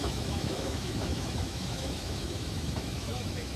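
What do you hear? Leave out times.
Narrow-gauge railway carriage running along the line: a steady rumble and rattle of the coach and its wheels on the rails, with small clicks and knocks throughout.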